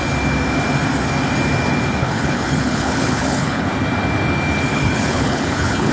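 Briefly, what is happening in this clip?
A steady machine running noise, even in level, with a thin high whine held throughout.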